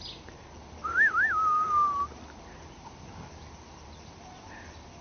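A person whistling a short phrase about a second in: two quick rising-and-falling flicks, then a longer note that slides slowly down, lasting about a second in all.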